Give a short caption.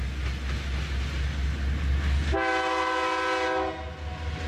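Diesel freight train approaching and passing.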